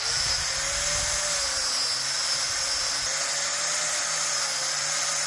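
Electric angle grinder with a wire cup brush starting up and running, the brush scrubbing rust and old paint off a steel Bombardier bogie wheel with a strong hiss over the motor's whine. The whine rises as it spins up at the start, sags slightly under pressure midway, and begins to wind down at the very end as it is switched off.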